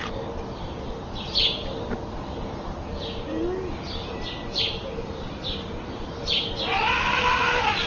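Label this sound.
bird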